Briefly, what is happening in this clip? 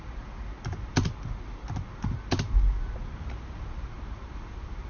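Computer keyboard being typed on: faint, scattered keystrokes in short irregular runs with pauses between them.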